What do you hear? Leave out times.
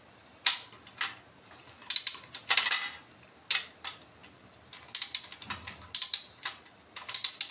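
Ratchet wrench with a socket clicking in short runs, with metal clinks of tools and bolt, as the bolt at the pivot of an iron handle is tightened. The clicks come irregularly, with pauses between.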